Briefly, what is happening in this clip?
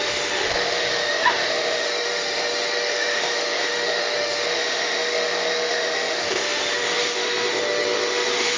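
Pressure washer running with a foam cannon spraying snow foam: a steady hiss of spray over the pump motor's steady hum.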